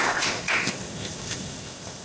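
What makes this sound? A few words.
applause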